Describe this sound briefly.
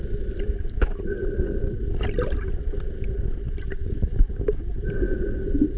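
Underwater ambience picked up by a submerged camera: a steady low rumble and drone, with scattered sharp clicks and pops throughout.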